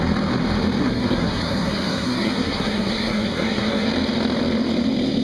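A pack of small racing go-kart engines running together at speed, a steady, unbroken engine noise.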